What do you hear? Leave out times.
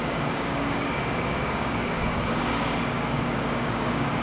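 A steady machine hum with low droning tones and a faint high whine, unchanging throughout.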